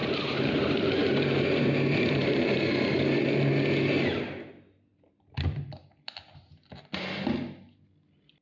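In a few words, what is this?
food chopper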